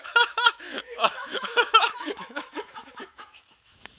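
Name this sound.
laughter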